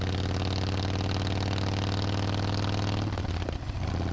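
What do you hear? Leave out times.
Motorcycle engine running steadily under way, with wind noise.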